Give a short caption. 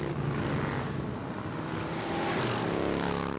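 A steady stream of cruiser motorcycles riding past one after another. Their engine notes overlap and rise and fall in pitch as each bike goes by.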